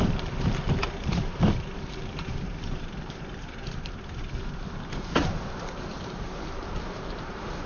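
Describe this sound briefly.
Bicycle ridden along a trail: a steady low rumble of tyres and wind on the microphone.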